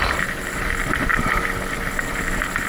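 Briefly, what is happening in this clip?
Mountain bike rolling over a dirt trail: steady tyre and rattle noise, broken by occasional knocks from bumps.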